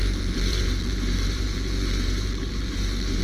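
Engine of a Mule side-by-side utility vehicle running at a steady speed: a low, even drone with no revving up or down.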